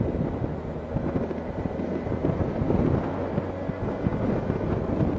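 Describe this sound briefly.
Motorcycle engine running along at low road speed. It is overlaid by a low rumble of wind buffeting on the microphone, which grows louder as the bike speeds up.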